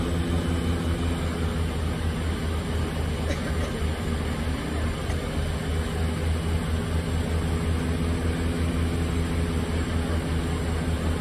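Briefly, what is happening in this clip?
Twin Otter's two PT6A turboprop engines and propellers droning steadily, heard inside the cockpit on approach: a strong low hum with several steady tones over a rushing haze.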